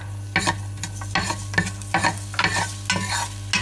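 Wooden spatula knocking and scraping against an enamel pot, irregularly about two to three times a second, as minced garlic is stirred in hot oil, with the garlic frying faintly underneath.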